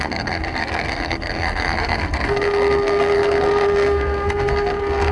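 Steady road and cabin noise of a car driving on a snowy street. About halfway in, a car horn sounds one steady held note for about three seconds.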